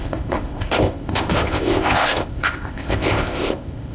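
Parts of an electric rug tufting gun and its cable being handled in a cardboard box's foam packing: irregular sharp clicks and knocks of hard pieces, with rubbing and rustling of the foam insert about halfway through.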